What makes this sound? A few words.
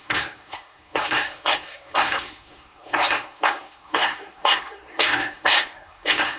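spoon and pan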